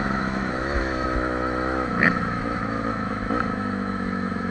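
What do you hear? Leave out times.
Engine of a Polaris quad running under way, its pitch rising and falling over and over as the throttle opens and closes.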